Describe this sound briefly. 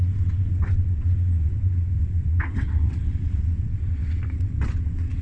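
Steady low machine drone filling a jet bridge, loud and unchanging, with scattered light clicks and knocks from people walking through.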